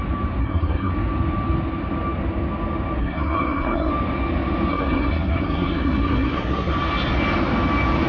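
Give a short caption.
Jet airliner engines.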